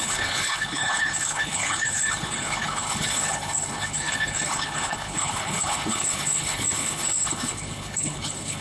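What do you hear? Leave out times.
Vintage cast-iron bandsaw, belt-driven by a portable steam engine, running with a steady low hum.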